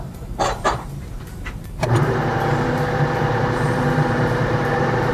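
A few light clicks, then about two seconds in the vertical milling machine's spindle motor starts and runs with a steady hum, spinning the 1/2-inch carbide end mill before it touches off on the cast iron.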